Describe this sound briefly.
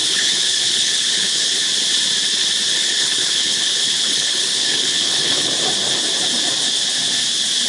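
Steady chorus of insects: a continuous high drone with a fainter, lower band beneath it.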